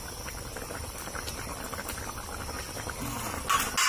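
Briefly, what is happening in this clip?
Fish curry boiling in a large iron kadai, a steady faint bubbling, with occasional clinks and scrapes of a metal spatula against the pan.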